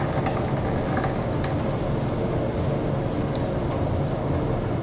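A steady low hum of room noise, with a few faint ticks and light rustles as a piece of leather is handled and flattened on a plastic cutting mat.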